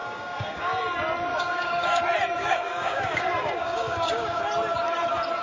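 A basketball being dribbled on a hardwood court, with many short squeaks from sneakers and a steady tone underneath.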